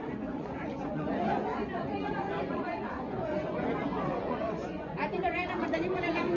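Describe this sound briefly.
Many people chatting at once in a large hall, a steady murmur of overlapping voices with no single speaker standing out.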